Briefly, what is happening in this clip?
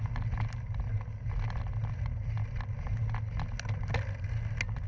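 Bicycle rolling along a gravel road: a steady low rumble of tyres on loose gravel mixed with wind on the microphone.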